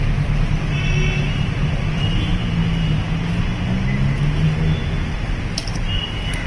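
Street traffic noise: a steady low rumble with a vehicle engine swelling and passing by through the middle, and two sharp clicks near the end.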